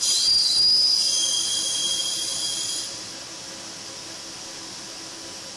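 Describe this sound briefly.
MTE BF4200 CNC milling machine running a circle-milling test program with its universal head at 90 degrees: a steady high spindle whine, with lower motor tones swelling and falling in pitch as the axes trace circles.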